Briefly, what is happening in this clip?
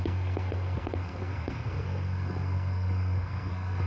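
Aerial firework shells bursting in quick succession, dozens of sharp bangs one after another, as in a fireworks finale.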